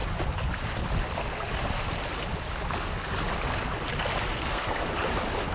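Steady wind noise on the microphone, strongest in the low end, over the wash of sea waves.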